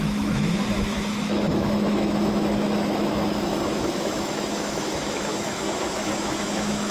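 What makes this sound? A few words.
motor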